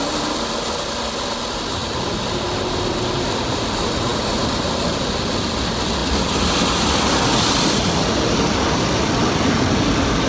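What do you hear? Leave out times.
Automatic car wash machine spraying water over the car, heard from inside the cabin as a steady rushing.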